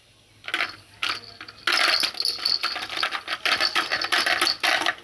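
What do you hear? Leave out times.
Plastic toys rattling and clattering as they are handled.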